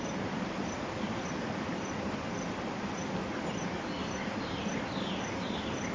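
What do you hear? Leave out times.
Outdoor wildlife ambience.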